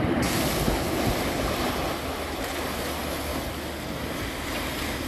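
Small sea waves washing and splashing against the boulders of a rock breakwater, a steady hiss that turns brighter about half a second in, with wind on the microphone.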